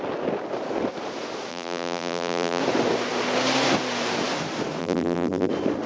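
Surf washing ashore, with wind buffeting the microphone. A jet ski's engine drones faintly through the middle.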